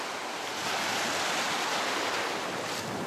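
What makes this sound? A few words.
surf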